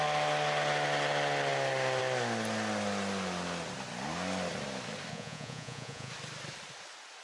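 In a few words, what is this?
outboard motor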